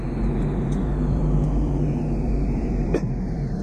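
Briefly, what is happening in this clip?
Steady, loud machine-like hum throughout.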